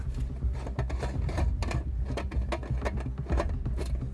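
Irregular clicks and rustles of equipment being handled right at the microphone, several a second, over a steady low rumble.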